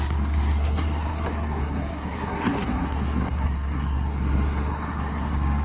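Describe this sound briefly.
Diesel engines of a Hyundai wheeled hydraulic excavator and a farm tractor running steadily. Several bursts of clatter come as the excavator bucket dumps soil and stones into the steel trolley.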